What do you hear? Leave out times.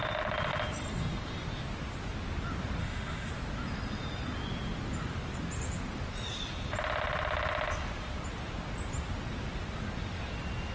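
Outdoor natural soundscape.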